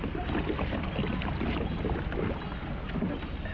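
Water splashing and sloshing around a paddled kayak in irregular bursts, with wind rumbling on the microphone.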